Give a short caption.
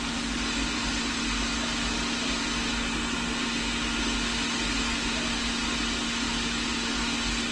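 Hot-air rework station gun blowing steadily: a fan hum with an even rush of hot air, used to heat a shorted capacitor off a circuit board.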